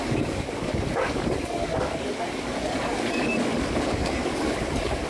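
Nor'wester storm wind gusting hard and buffeting the microphone in a continuous low rumble, with a couple of sharp knocks about one and two seconds in.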